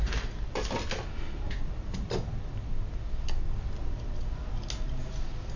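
Scattered light clicks and taps from hands handling an opened iPhone 7 Plus and its small parts on a repair bench.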